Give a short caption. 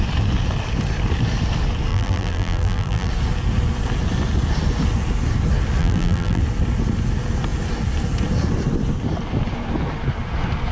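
Wind buffeting the microphone of an action camera on a mountain bike climbing a dirt singletrack, a steady rumbling noise.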